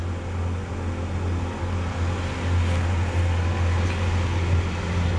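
Amphibious car's engine running steadily at low speed on the water, a constant low drone heard from inside the cabin.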